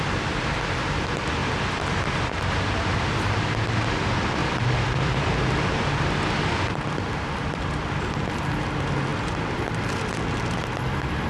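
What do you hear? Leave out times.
Rain falling with many scattered drop ticks, over a low hum of road traffic.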